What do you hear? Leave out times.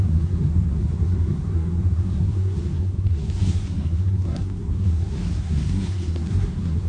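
A steady low rumbling drone, typical of a horror film's underscore.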